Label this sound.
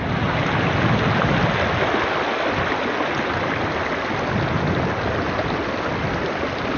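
wind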